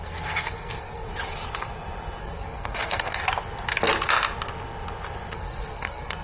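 Rigid clear plastic packaging tray crinkling and clicking as a plastic disposable with tubing is handled and lifted out of it, in a few short bursts around the middle, with a couple of faint clicks later.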